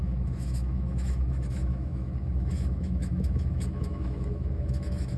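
Felt-tip marker pen stroking across paper in a series of short strokes as a box is drawn and a word written, over a low steady hum.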